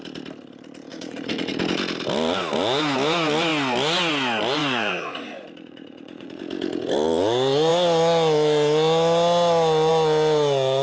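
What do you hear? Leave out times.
Stihl MS271 Farmboss two-stroke chainsaw revved in a string of quick throttle blips.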